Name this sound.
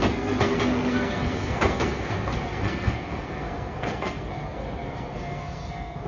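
train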